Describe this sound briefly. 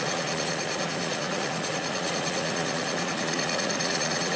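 Clausing 6930 metal lathe running steadily on its VFD drive.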